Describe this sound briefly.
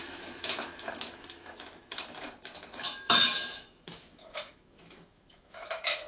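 A highball being mixed in a glass: sharp clinks of glass and ice, stretches of pouring.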